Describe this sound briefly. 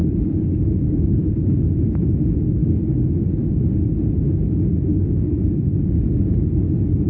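Cabin noise of a Boeing 737 MAX 9 taxiing: a steady, loud low rumble from its CFM LEAP-1B engines at taxi power and the aircraft rolling.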